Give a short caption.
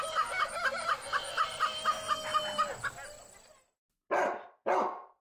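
Chickens.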